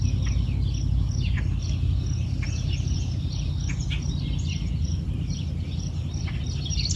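Wild songbirds chirping and calling, with a quick trill near the end, over a steady low rumble.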